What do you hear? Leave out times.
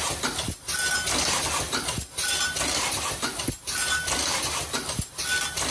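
Automatic cross-loop face mask making machine running.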